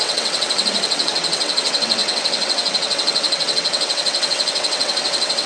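Steady background hum with a faint high whine, pulsing quickly and evenly; no voices.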